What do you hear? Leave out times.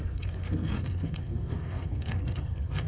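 Bagged comic books being flipped through by hand in a cardboard box: a run of quick, irregular plastic flicks and taps as each sleeved issue is pushed forward.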